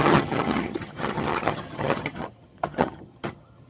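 Hot Wheels cars in plastic blister cards clattering and crackling against each other as they are rummaged through in a bin: a dense run of rustling and clicks for about two and a half seconds, then a few single clicks as one card is pulled out.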